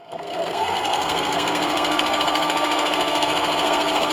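Electric sewing machine running a straight stitch through layered fabric and polyester batting: the motor starts just after the beginning, speeds up over about a second, then runs at a steady fast stitching pace.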